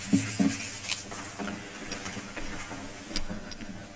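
Sheets of paper being handled and shuffled at a lectern, with a couple of soft knocks early on and a few light ticks.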